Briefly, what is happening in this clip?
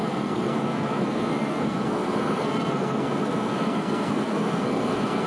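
Volvo WG64 truck's diesel engine running steadily at idle while the truck-mounted knuckle-boom crane is worked, with a thin steady whine over the engine sound.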